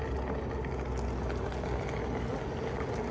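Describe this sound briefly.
Onewheel electric board rolling along a concrete path: its hub motor gives a steady whine over a low tyre rumble, with scattered small clicks and ticks.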